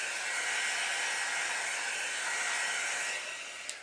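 Handheld heat embossing tool blowing hot air over wet acrylic pour paint to pop air bubbles: a steady hiss with a constant high fan whine. About three and a half seconds in it is switched off with a click, and the whine falls as the fan spins down.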